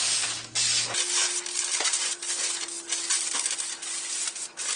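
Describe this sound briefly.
Aerosol can of Krylon clear varnish hissing as it sprays in repeated bursts with short pauses between them.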